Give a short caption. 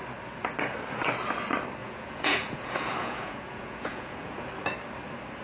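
Bowls and plates clinking and knocking on a kitchen countertop as they are moved about: a handful of separate clinks.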